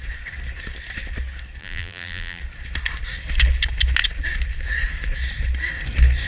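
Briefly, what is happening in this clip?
A horse being ridden at speed, heard from a camera on its head.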